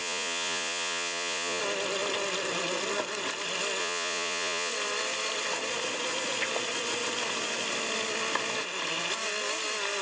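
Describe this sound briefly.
Sped-up recording of a 4x4's engine running and labouring along a rough off-road track, its pitch wandering up and down as the revs change.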